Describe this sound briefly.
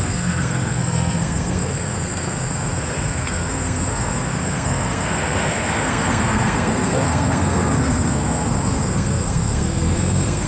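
Insects trilling in one steady, high-pitched unbroken tone over a low rumble.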